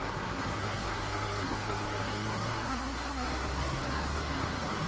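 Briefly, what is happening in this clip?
Volvo inline five-cylinder engine on a chassis dyno. First a steady fan-like rush.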